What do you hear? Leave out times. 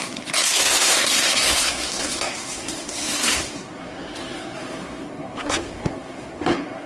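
Clear plastic garment bag crinkling and a cotton T-shirt rustling as the bag is opened and the folded shirt is pulled out and spread flat.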